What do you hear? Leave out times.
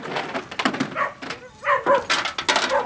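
Many dogs barking over one another, short barks in quick, irregular succession.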